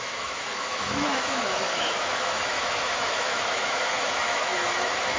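Steady rushing noise of a running air-moving appliance, even and unbroken.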